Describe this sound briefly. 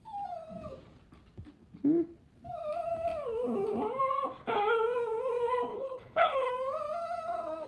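A small terrier-type dog "talking" to its owner.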